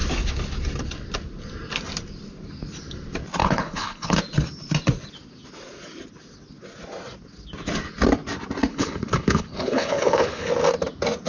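A cardboard template being handled and scraped against steel plate, with rustling and a few sharp taps and clicks, loudest about four seconds in.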